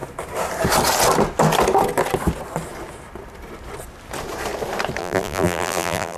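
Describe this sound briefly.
Large cardboard shipping box being pulled open and rummaged through: flaps and inner cardboard pieces scraping, rustling and knocking against each other in irregular bursts.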